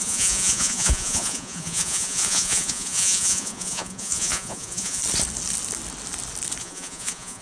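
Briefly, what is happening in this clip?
Shiny flat tape yarn crinkling and rustling as it is pulled through stitches with a crochet hook during single crochet: quiet, irregular little crackles and rustles.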